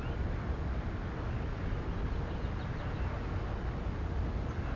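Steady rush of air and electric-motor drone of an E-flite P-51 Mustang 1.2m RC plane in cruising flight, heard from on board the airframe.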